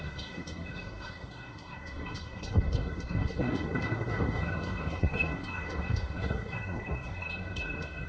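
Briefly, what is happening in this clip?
Railroad grade-crossing warning bell ringing with rapid, evenly spaced strikes over a steady ringing tone, the crossing activated for an approaching train.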